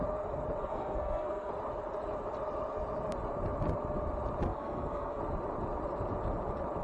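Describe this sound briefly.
Wind buffeting the microphone of a moving e-bike.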